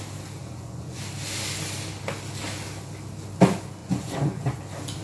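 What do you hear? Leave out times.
A large foam car-washing sponge, new and soaked with soapy water, squeezed and wrung by hand, squelching wetly with foam crackling.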